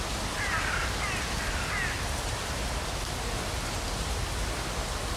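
Steady outdoor background hiss and low rumble, with a small bird giving a few short chirping notes about half a second in.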